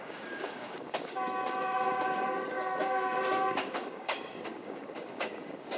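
Locomotive horn of the GEU-40 hauling the train, heard from aboard the moving coaches: one steady chord-like blast starting about a second in and lasting about two and a half seconds. The wheels click over rail joints throughout.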